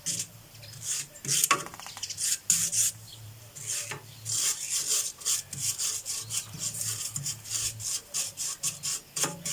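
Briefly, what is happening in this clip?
Hand-sanding a rusty metal wire flower stand.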